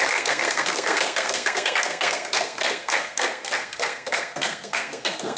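A small audience clapping. The separate claps thin out and die away near the end.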